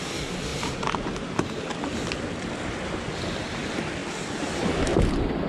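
Sea surf washing over rocks, with wind on the microphone. A few light clicks, and a louder knock about five seconds in.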